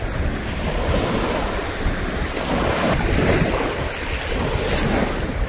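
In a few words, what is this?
ocean waves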